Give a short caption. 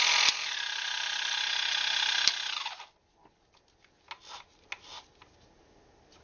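Miya Epoch 440 electric fishing reel motor run in three short bursts, each whine rising and falling.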